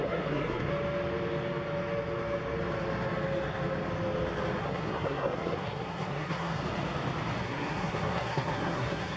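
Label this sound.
steam whistle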